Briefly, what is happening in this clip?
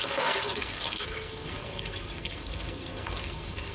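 Hot oil sizzling and crackling in a wok over a wood fire.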